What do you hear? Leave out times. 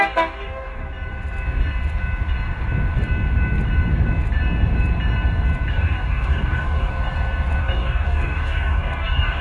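Diesel freight train rumbling past, led by BNSF and CN locomotives.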